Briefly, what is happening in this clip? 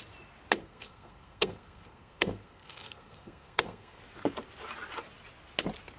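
A cleaver chopping into the husk of a green young coconut on a wooden board.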